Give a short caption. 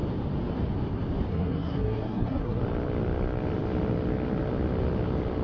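Yamaha NMAX 180cc scooter's engine running under throttle through an AHM aftermarket exhaust at speed, a steady drone that slowly rises in pitch as the bike gains speed.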